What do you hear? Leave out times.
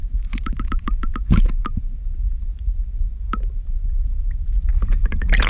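Muffled underwater sound of lake water moving around a submerged action camera: a heavy low rumble and gurgling, with several sloshing splashes.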